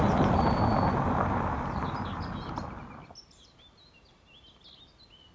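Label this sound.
vehicle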